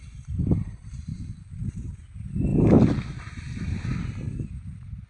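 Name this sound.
rustling vegetation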